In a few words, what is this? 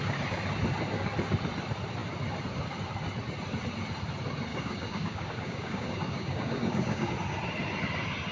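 train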